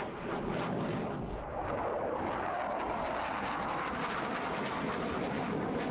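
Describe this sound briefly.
Jet noise from a MiG-21 LanceR C's single turbojet in a display pass.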